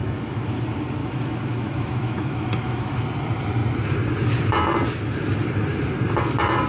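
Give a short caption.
Metal baking tray being handled and greased with butter: bunches of knocks and clinks against the tray. Under them runs a steady low hum.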